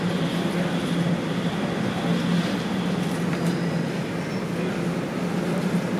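Toronto Rocket subway train heard from inside the car as it runs slowly along the station platform to a stop: steady rumbling with a constant low hum.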